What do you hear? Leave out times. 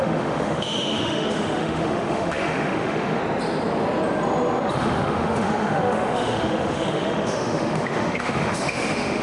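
Basketball shoes squeaking on a gym's hardwood floor as players run in a game.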